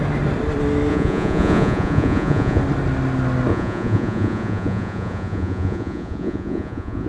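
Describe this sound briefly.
Honda Fireblade 929's inline-four engine running through its Two Brothers aftermarket exhaust while being ridden.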